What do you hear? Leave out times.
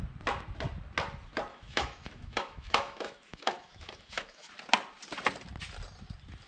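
Footsteps coming quickly down tiled stairs.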